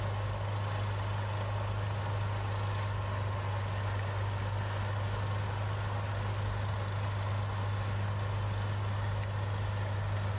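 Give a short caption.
Peterson mobile wood chipper running at a steady load, a loud even machine drone with a strong low hum under a dense rush of noise from the drum and the chips blowing out of the spout.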